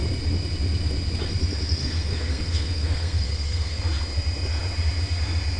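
Steady low rumbling drone with a thin high whine held above it.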